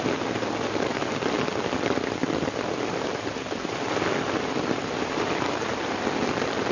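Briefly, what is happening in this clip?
Heavy rain falling steadily, drumming on an umbrella held overhead over a dense, even hiss of rain on the surrounding vegetation.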